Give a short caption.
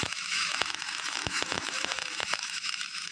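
Stick-welding arc of an E6013 electrode burning on a carbon steel flange-to-pipe joint: a steady hiss broken by many sharp clicks and pops as the rod melts off.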